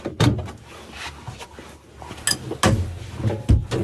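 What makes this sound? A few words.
cooking pan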